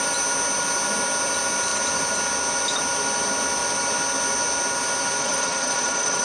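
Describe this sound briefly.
Milling machine spindle running at a constant speed: a steady whine made of several held tones, with no change in pitch or level.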